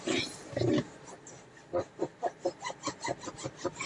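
Car interior plastic trim squeaking as it is rubbed by hand while being wiped with dressing. From about halfway through there is a quick run of short squeaks, about five a second. Two soft muffled sounds come in the first second.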